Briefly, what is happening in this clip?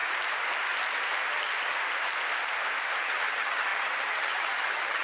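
Audience applauding: steady, unbroken clapping from many people that keeps up at an even level throughout.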